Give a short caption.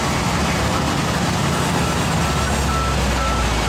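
Industrial band sawmill running and cutting logs.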